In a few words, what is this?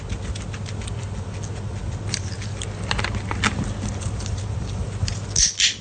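clicker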